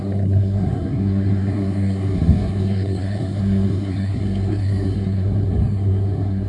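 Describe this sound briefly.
Tractor engine and New Holland ProBelt round baler at work, a steady low drone.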